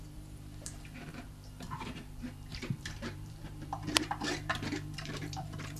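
Cat pawing at the water in a plastic pet drinking fountain: a run of small splashes and taps on the plastic, loudest about four seconds in, over the fountain pump's steady hum.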